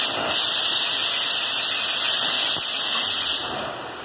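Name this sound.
hiss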